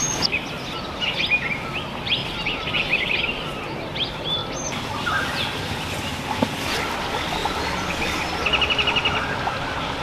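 Wild birds calling in forest: many short, high chirps and whistles in the first half, then a quick trill of about ten rapid notes late on.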